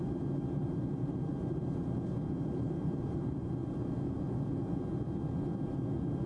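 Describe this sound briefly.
Steady cabin roar of a Boeing 747SP in flight: turbofan engine and airflow noise heard from a window seat.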